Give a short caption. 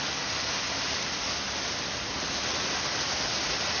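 Sea surf washing on the shore.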